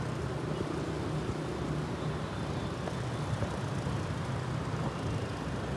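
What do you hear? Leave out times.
Steady city road traffic, mostly motor scooters with some cars, heard while riding along among them: a continuous rumble of engines and tyres.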